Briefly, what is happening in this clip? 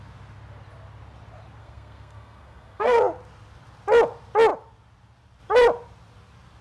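A dog barking in short single barks and quick pairs, about sixteen at uneven intervals.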